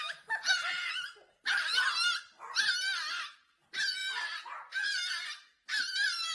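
Small white Pomeranian puppy barking and crying in a string of high-pitched bursts, about one a second with short pauses between them.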